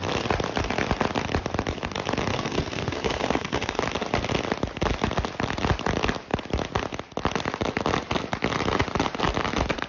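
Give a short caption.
A 5000-wala firecracker string (thousands of small crackers linked in one long chain) going off in a very loud, continuous rapid crackle of bangs.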